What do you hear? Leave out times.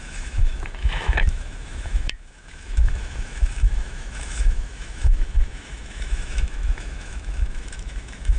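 Dry cattail and reed stalks rustling, scraping and snapping against a body-worn camera as it is pushed through them, with sharp clicks a few times and low, irregular thumps throughout.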